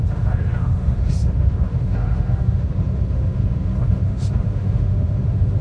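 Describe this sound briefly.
Steady low rumble of a car's engine and tyres heard from inside the cabin while driving, with a few scattered brief clicks and faint voices in the background.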